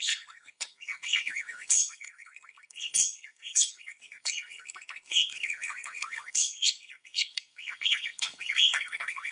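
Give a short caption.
Budgerigar warbling and chattering.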